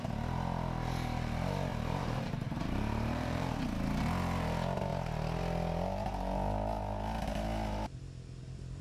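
Off-road trials motorcycle engine running hard as the bike climbs a section, its pitch rising and falling again and again as the rider works the throttle. About eight seconds in, the sound cuts abruptly to a quieter, steadier engine note.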